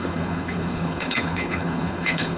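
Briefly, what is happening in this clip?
Steel wrenches clinking against a hydraulic hose fitting while a pressure-gauge adapter is tightened.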